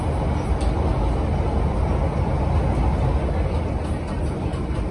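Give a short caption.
London Underground 1972 Stock train heard from on board while running along the track.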